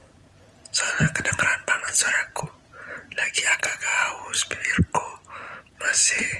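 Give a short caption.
A man whispering close to the microphone in short phrases, with a few sharp clicks between them.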